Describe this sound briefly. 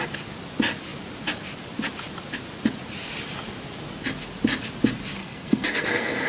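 Felt-tip marker scribbling on paper while colouring in solid black. There are short bursts of strokes in the first part.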